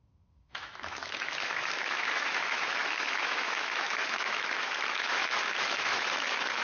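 Audience applauding: many hand claps start suddenly about half a second in, swell over the next second, then hold steady.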